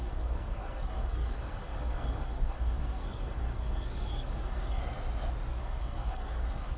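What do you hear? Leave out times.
Small birds chirping here and there, short high calls scattered throughout, over a steady low background noise.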